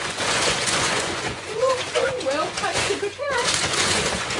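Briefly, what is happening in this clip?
Crumpled brown kraft packing paper crackling and rustling loudly as it is pulled out of a cardboard box.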